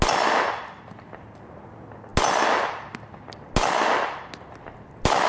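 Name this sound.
pistol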